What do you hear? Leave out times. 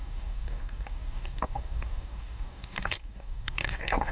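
Water splashing and gurgling over an action camera's microphone as the camera is dipped into shallow seawater and held at and below the surface, over a steady low underwater rumble.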